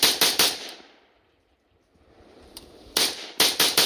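Izhmash Saiga AK-pattern rifle in 5.56/.223 fired in quick semi-automatic strings, about five shots a second. One string ends about half a second in. A second string starts about three seconds in.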